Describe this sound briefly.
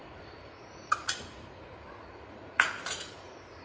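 Steel kitchen utensils clinking lightly against each other.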